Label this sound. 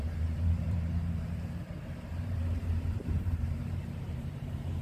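truck engine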